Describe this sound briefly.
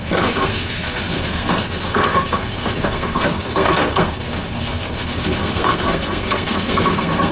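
Paper towel rubbed in repeated scratchy strokes along the steel blade of a hand saw, buffing on the paste wax that guards it against rust, with a few sharp knocks in between.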